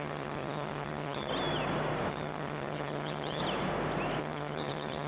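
Steady outdoor background hiss with a constant low hum, and faint bird chirps a few times.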